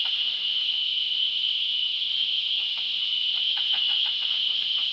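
Insects droning steadily at a high pitch, with faint scattered clicks.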